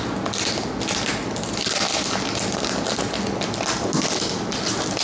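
Foil Pokémon trading-card booster pack wrapper crinkling in irregular bursts as it is torn open and handled.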